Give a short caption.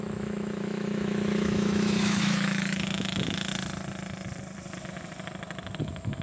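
A motorcycle passes close by.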